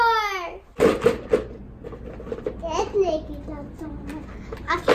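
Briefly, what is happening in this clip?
Young children's voices.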